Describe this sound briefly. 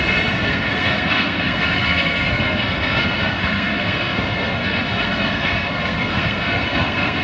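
Long freight train of tank wagons rolling past: a steady rumble of wheels on rail with a steady high whine over it.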